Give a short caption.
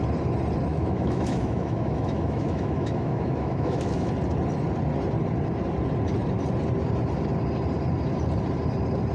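Steady driving noise of a vehicle cruising along a highway: engine running and tyres rolling on asphalt, with a faint steady hum throughout.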